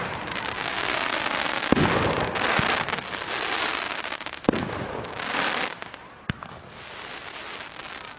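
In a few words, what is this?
firework cake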